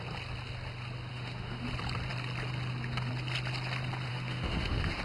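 Steady noise of lake water lapping, with a low steady hum underneath that cuts off abruptly about four and a half seconds in.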